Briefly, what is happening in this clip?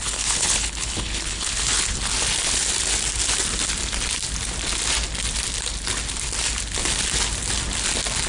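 Bubble wrap and plastic bags crinkling as hands unwrap a package, with irregular sharp crackles throughout.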